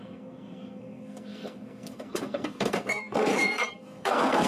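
Bottles and jars falling out of an open refrigerator door and smashing on a wooden floor. A few sharp knocks come about two and a half seconds in, then a loud crash of breaking glass near the end, over a low steady hum.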